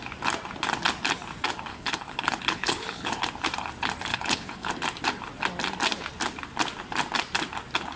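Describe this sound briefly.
Flamenco footwork (zapateado).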